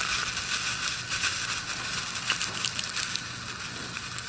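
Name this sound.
wind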